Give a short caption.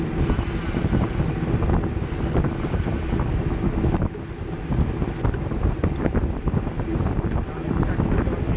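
Wind buffeting the microphone of a camera mounted on a racing bicycle at speed, over a steady rumble of tyres rolling on asphalt.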